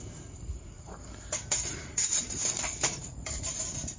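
Metal clattering and scraping on a gas grill's cast grates and the chimney starter as a smoking chunk of wood is handled onto the grill, a quick flurry of clinks from about one and a half seconds in until near the end.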